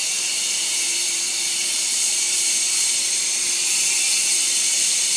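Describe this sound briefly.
Hydraulic metal swarf baler running: its electric motor and hydraulic pump give a steady hiss with a faint hum underneath.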